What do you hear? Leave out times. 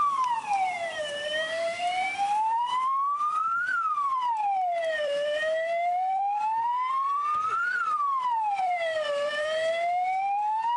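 Fire brigade vehicle's siren sounding a slow wail.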